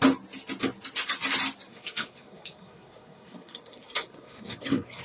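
Irregular metallic clicks and rattles from a round door knob lockset being fitted and turned in a wooden door, with a sharp knock just after the start and a quiet stretch in the middle.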